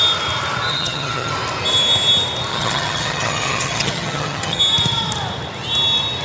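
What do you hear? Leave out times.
Busy indoor volleyball hall.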